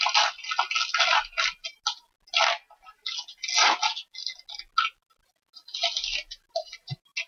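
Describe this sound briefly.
Foil trading-card pack wrappers crinkling and rustling as the packs are handled, in irregular bursts with short pauses and a few single clicks.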